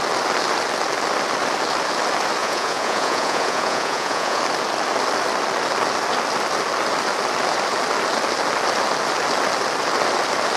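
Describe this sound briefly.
Heavy rain falling steadily on a paved street: an even, unbroken wash of noise.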